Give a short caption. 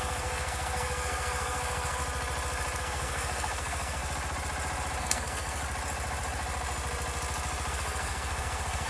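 Garden tractor engine running steadily, with a few sharp clicks and clatters over it.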